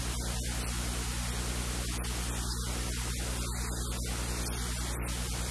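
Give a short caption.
Steady static hiss with a low electrical hum underneath, unchanging throughout; no speech comes through.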